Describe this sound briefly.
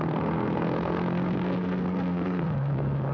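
Motorcycle engine running while riding, loud and steady, with wind noise on the helmet-mounted phone's microphone.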